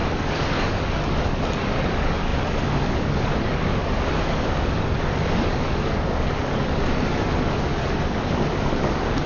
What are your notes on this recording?
Long recording of the sound of the River Thames with river traffic and aircraft sounds. Recorded from Island Gardens on the Isle of Dogs 3.06.18. on Zoom H5 with external shotgun microphone by Jamie McCarthy